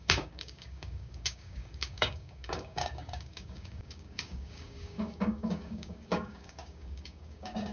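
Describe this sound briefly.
Irregular light clicks and knocks, as of things being handled.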